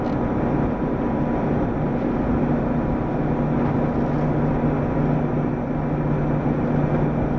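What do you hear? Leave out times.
Mitsubishi Fuso Aero Star city bus (PDG-AA273KAN) running between stops, heard from inside the cabin: a steady diesel engine drone over road noise.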